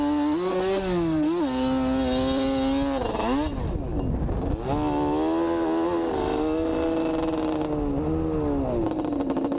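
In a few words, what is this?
ATV engine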